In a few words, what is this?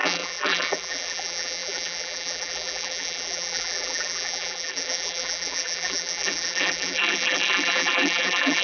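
hand saw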